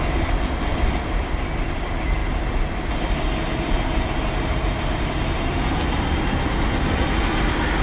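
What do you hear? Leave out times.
Self-built 1:8 scale hydraulic RC model of a John Deere 9560R tractor running as it pushes sand with its front blade.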